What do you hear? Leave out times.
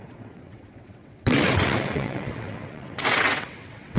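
Aerial firework shells bursting overhead.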